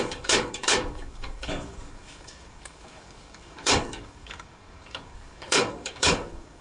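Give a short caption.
Sharp metallic clicks and knocks at a propane cabinet smoker's burner as the gas is turned on and the burner is lit.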